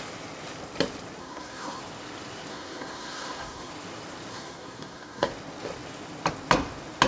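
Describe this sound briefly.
Minced chicken and peas sizzling in a wok, cooked nearly dry in their oil, while a spatula stirs and scrapes through them in steady strokes.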